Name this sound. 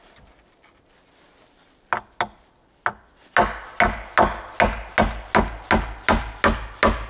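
wood chopping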